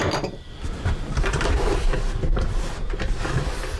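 Snap-on lid of a plastic fermenting bucket being pried off around its rim: irregular plastic creaking and scraping, with a knock at the start.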